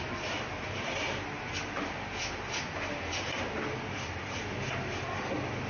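Dry brushing and rubbing on the plastic casing of an Epson LQ-2190 dot-matrix printer while it is being dusted off, with scattered light taps and knocks, the sharpest a little under three and a half seconds in.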